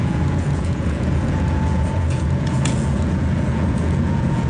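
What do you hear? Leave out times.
Tatra T3 tram (MTTE modernization) heard from inside while running along the track: a steady low rumble of the running gear and motors, with scattered faint clicks.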